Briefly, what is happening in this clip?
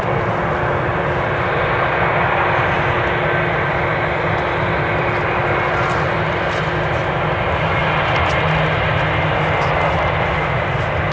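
Boeing 767-300ER jet engines at takeoff power, a loud, deep rumble as the airliner rolls down a wet runway and climbs away.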